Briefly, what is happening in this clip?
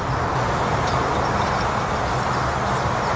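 Outdoor ambience: a steady low rush and hum with faint, scattered high bird chirps.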